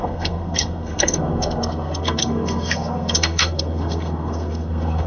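Irregular light metal clicks and taps from a 2018 Toyota Sienna's rear brake caliper being fitted back onto its bracket and its bolt put in by hand, with one sharper click about two-thirds of the way through. A steady low hum runs underneath.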